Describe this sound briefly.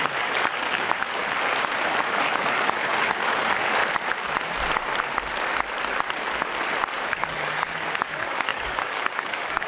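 A concert audience applauding.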